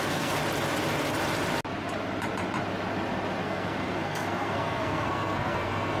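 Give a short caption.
Food frying in a wok and pasta boiling in a pot on a gas hob, a steady sizzling rush over a low hum.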